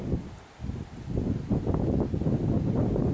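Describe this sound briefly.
Wind buffeting the microphone in gusts.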